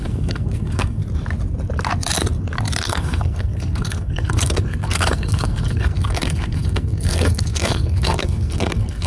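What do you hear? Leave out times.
Dogs, a Siberian husky among them, chewing and crunching hand-fed food close to the microphone: irregular crisp crunches and bites, coming in clusters.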